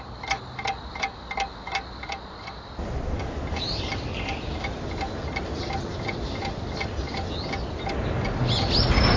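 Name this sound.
clock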